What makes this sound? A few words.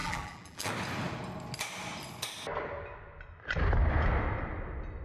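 drop test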